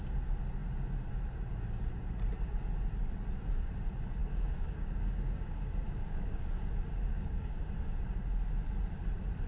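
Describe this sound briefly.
Car driving, heard from inside the cabin: a steady low road and engine rumble.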